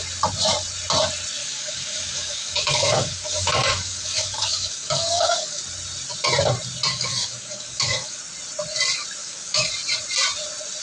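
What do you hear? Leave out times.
A spatula stirs and scrapes rendang in a wok.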